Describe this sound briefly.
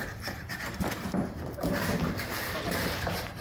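Cardboard packaging scraping, rustling and knocking as a boxed solar panel is slid and lifted out of its shipping box, with a few louder knocks.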